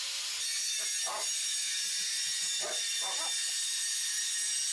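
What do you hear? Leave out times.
Angle grinder cutting through a metal pipe: a steady, high-pitched whine of the disc in the metal.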